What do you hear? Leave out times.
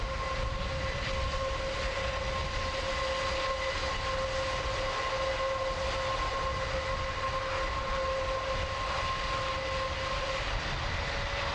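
Airbus A400M's four Europrop TP400 turboprop engines running at low taxi power. It is a steady propeller drone with a high whine over a low rumble.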